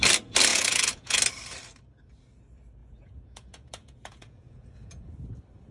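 Cordless impact wrench hammering on a leaf-spring clamp bolt in three short bursts over the first two seconds, loosening it to take the leaf pack apart. A few light metal clinks follow about three and a half to four and a half seconds in.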